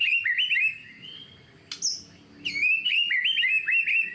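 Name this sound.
songbird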